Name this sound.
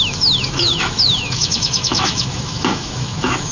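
frying food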